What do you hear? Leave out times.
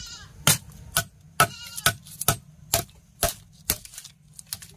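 Kitchen knife scraping the scales off a whole fish against a wooden block.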